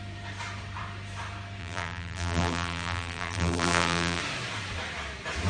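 Subaru Legacy 3.0-litre flat-six (H6) boxer engine heard at the tailpipe, idling steadily, then revved in three quick blips from about two seconds in, each rising and falling back to idle.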